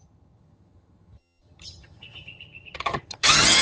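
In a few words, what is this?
impact wrench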